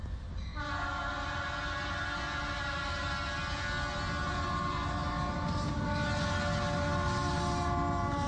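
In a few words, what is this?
train horn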